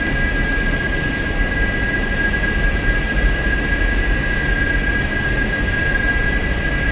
National Taiwan University Hospital Station, Taipei - air conditioning noise
outside of the MRT station, air conditioning noise, Sony PCM D50 + Soundman OKM II